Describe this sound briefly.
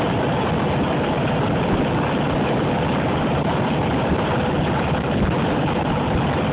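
1940 Harley-Davidson ULH's 80-cubic-inch flathead V-twin running steadily under way, loud and unchanging.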